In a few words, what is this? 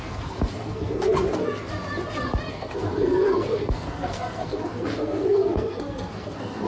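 pigeon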